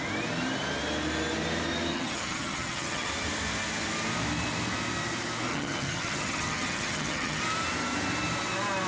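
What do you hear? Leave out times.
Miele C3 Complete canister vacuum cleaner switched on.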